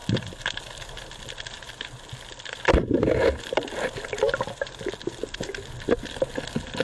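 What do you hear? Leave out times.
Underwater sound picked up by a camera in its waterproof housing: a steady wash of water noise with several louder, irregular gurgling bursts of bubbles and water movement.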